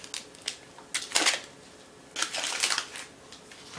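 A foil butter wrapper crinkling and a knife cutting a knob of butter off the block, in a few short irregular rustles and clicks. There is a longer rustle about one and a half seconds in and another cluster near the end.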